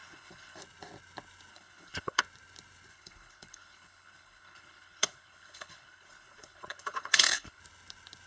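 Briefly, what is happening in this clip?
Small hard plastic clicks and taps as the Xperia Z1's frame is pressed together by hand.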